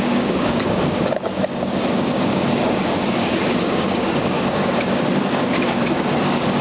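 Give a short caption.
Mercedes-Benz Actros SLT heavy-haulage truck driving, heard from inside the cab: the diesel engine runs with a steady low hum, over road and tyre noise.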